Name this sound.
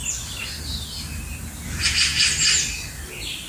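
bird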